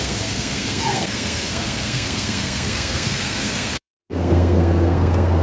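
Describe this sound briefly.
Heavy rain pouring down, with runoff from a roof edge splashing onto wet concrete: a steady hiss.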